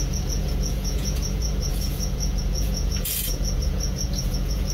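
Insect chirping steadily, a short high-pitched chirp about five times a second, over a low hum. A brief hiss sounds about three seconds in.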